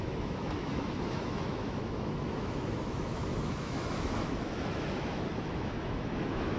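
Surf washing in over flat shore rocks, with wind buffeting the microphone; a steady, unbroken rush of noise.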